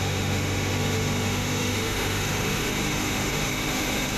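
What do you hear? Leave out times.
Motorbike engine fitted in a small Suzuki ST20 van, running steadily while the van drives and heard from inside the cabin.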